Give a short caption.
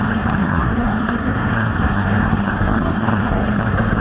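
Dirt bike engine running steadily under way.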